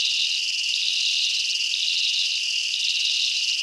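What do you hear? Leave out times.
Steady chorus of insects.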